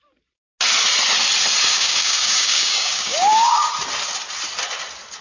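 A steady rushing hiss starts abruptly after a second of silence and fades over the last two seconds. A short rising cry is heard about three and a half seconds in.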